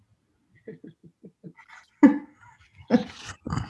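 A woman laughing: a quick run of soft chuckles, then a few louder, breathy bursts of laughter.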